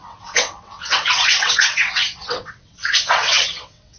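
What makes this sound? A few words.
water splashing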